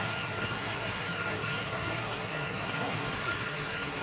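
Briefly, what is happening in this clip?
Steady low mechanical hum with a thin, constant high whine over it, like a motor running in the room.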